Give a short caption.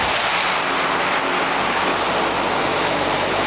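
A diesel truck engine idling with a steady low hum.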